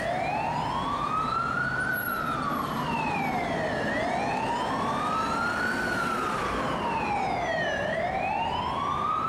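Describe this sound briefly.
Scania fire engine's siren.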